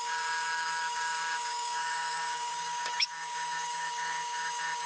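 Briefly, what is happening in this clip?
Lathe running a cloth buffing wheel while a resin pen barrel is buffed against it: a steady machine hum.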